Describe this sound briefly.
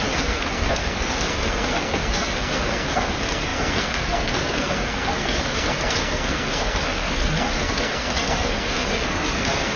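Steady rain falling: a dense, even hiss with scattered sharper drop ticks.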